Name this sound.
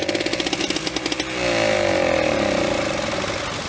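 tractor starting engine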